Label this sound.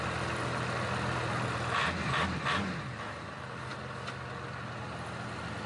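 truck engine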